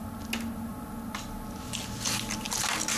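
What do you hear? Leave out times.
Footsteps crunching and squishing over wet rubble and debris, irregular.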